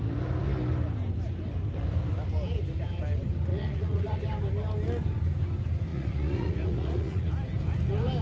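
Off-road race UTV engines running with a steady low rumble, with people's voices over it.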